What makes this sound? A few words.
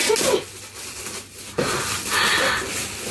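gift wrap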